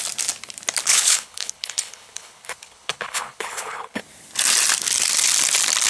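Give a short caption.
Packaging being handled: the cardboard box and moulded pulp inserts rustle and knock, with scattered sharp taps.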